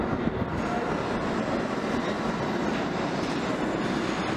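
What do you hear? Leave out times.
R32 New York City subway train pulling into an underground station, its wheels rumbling steadily on the rails.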